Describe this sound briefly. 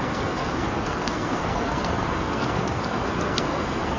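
Steady rain falling, a continuous even patter with scattered sharper drop ticks throughout.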